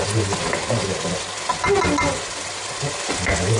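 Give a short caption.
Fish pieces sizzling in spiced masala in an aluminium pot while a wooden spatula stirs them.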